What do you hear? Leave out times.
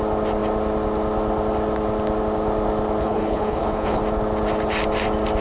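Steady electrical hum made of several pitched tones.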